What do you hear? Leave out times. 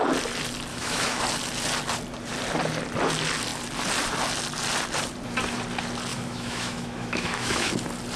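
Ground meat with chopped onion and vegetables being kneaded by gloved hands in a large stainless steel bowl: a continuous squishing, with a few louder squelches.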